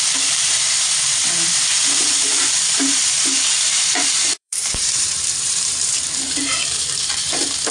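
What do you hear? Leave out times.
Masala-coated fish sizzling as they shallow-fry in oil in a flat pan, with a metal spatula scraping and clicking against the pan as the fish are turned.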